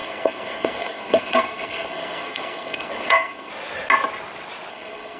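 Steel tyre levers clinking against an alloy wheel rim as a lever is worked under the tyre bead: a few scattered metallic taps, the loudest two about three and three and a half seconds in, each with a brief ring.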